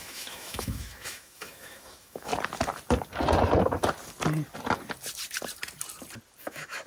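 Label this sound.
cooking utensils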